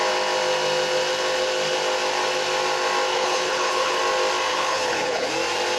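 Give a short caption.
Handheld electric trim router spinning up to a steady high whine.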